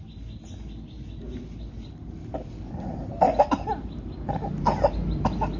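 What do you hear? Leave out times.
Baby otter suckling milk from a feeding bottle.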